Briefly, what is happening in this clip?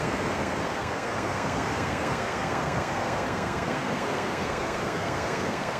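Ocean surf washing up a sandy beach: a steady, even rush of waves with no distinct breaks standing out.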